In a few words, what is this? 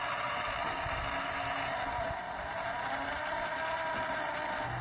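electric drill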